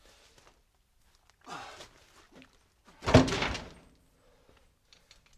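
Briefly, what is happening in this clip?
A log round dropped onto the bed of an old Ford one-ton truck.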